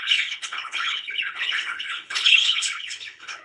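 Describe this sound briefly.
Several pet budgerigars chattering and chirping without pause, a dense stream of short overlapping calls.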